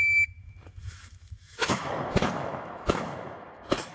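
A shot timer's start beep, a single short high tone, then four gunshots fired at steel targets, the first nearly two seconds later and the last near the end, each trailing off in echo.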